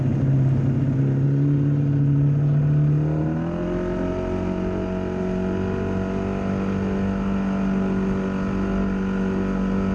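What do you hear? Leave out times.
Rebuilt Mercury 115 outboard motor running hard under tow load.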